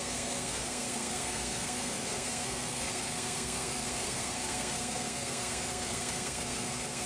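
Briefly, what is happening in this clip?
Steady mechanical hum with a few held tones over a broad hiss. It runs unbroken at one level, as from fans or other running machinery.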